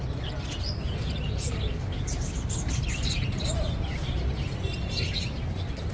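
Many caged budgerigars and finches chirping together: a busy scatter of short, high tweets over a steady low rumble.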